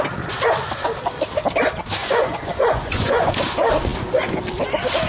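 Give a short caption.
A flock of chickens clucking in short, scattered calls, with a dog's short barks mixed in among them.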